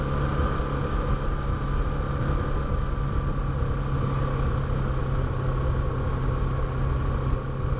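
Bajaj Pulsar 200NS single-cylinder engine running steadily while the motorcycle cruises at moderate speed, a constant hum with a faint higher whine over riding wind noise.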